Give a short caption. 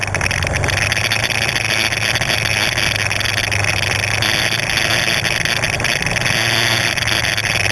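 Kymco 250 sport quad's engine running steadily while riding along a rutted dirt track, heard close up from a camera mounted on the quad, mixed with the rushing noise and rattle of the ride.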